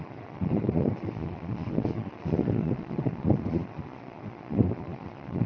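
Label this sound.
wind noise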